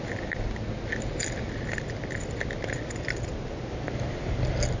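Small metallic clicks and rattles of a crankbait's hooks being worked free of a caught bass's mouth, with one sharp click about half a second in and scattered lighter clicks after it.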